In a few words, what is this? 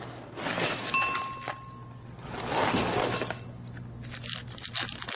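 cereal pouring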